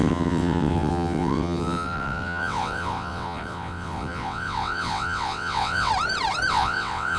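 Emergency vehicle siren: a slow wail falling in pitch, then switching about two and a half seconds in to a fast yelp of two to three rises a second. A low steady drone is heard under it for the first two seconds.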